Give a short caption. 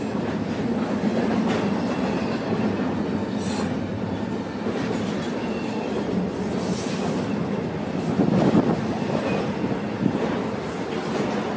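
Intermodal freight train passing close by: double-stack container cars and trailer-on-flatcar cars rolling on the rails in a steady rumble, with irregular clicks and knocks from wheels and couplers and a few short, high wheel squeals.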